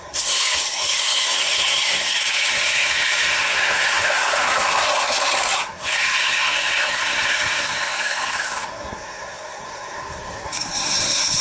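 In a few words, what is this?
wood lathe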